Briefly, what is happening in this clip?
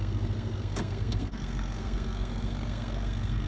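John Deere tractor's diesel engine running steadily, heard from inside the cab as a constant low hum.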